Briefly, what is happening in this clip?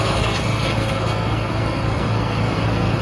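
Frick circular sawmill running while sawing red oak: a steady machine drone with a deep hum.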